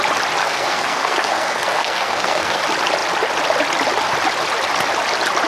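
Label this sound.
stream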